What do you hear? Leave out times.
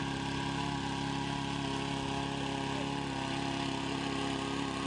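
Small petrol engine and air propeller of a Takakita radio-controlled airboat sprayer running at a steady speed.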